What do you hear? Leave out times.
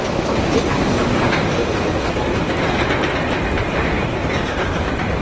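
Roller coaster train climbing a chain lift hill.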